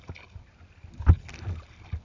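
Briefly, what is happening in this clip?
Water slapping and splashing against a kayak's hull as it moves through light chop, heard as irregular low thumps through the hull over a steady wash.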